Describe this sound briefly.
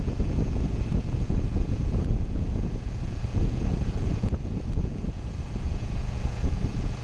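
Sport motorcycle riding at steady speed on a gravel road, its engine a steady drone under wind rushing over the helmet camera's microphone.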